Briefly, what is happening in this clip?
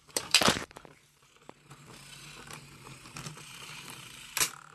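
Handling noise: a string of irregular clicks and knocks.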